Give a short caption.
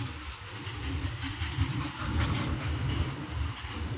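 Loaded open coal wagons of a freight train rolling past close by.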